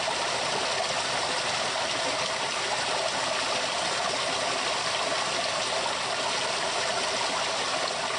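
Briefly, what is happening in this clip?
Small waterfall, thin streams of water splashing steadily down rock ledges into a shallow pool.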